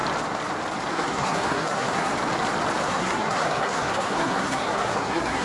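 Heavy rain falling on a motorhome's roof and windows, heard from inside the cabin: a steady dense hiss with scattered taps of drops.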